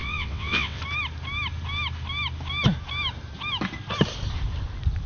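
A bird calling in a rapid run of about a dozen short, arched notes, about four a second, with a few sharp knocks of an axe splitting firewood, the strongest about three seconds in.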